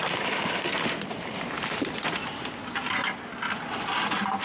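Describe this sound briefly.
Plastic buckets and a drain tub being shifted and set down by hand.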